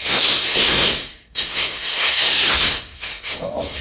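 Rustling and rubbing noise in uneven swells, with a sudden cut to near silence just before one and a half seconds in: the recording device being handled or rubbing against fabric.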